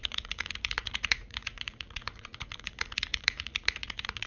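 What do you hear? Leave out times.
Continuous typing on a Moment (JJW.KB) custom mechanical keyboard with lubed, filmed Cherry MX Black linear switches, a polypropylene plate and GMK keycaps: a dense run of keystroke clacks.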